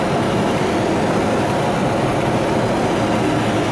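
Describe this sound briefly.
Cabin noise of a small single-engine propeller plane, filmed from the cockpit during approach and landing: a steady engine and propeller drone.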